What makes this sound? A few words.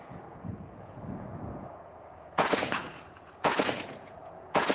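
rifle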